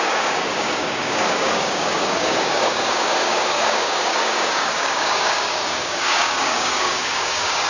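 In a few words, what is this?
hose spray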